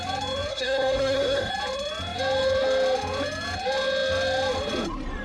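Home alarm system siren going off even though the panel reads the system unarmed, a false alarm from the faulty system. A held tone alternates with rising whoops, repeating about every second and a half. About four and a half seconds in it stops by itself with a falling tone.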